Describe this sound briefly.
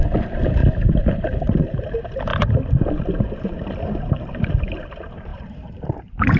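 Muffled underwater sound from a camera held by a diver in the water: irregular knocks and thumps with water noise over a faint steady hum.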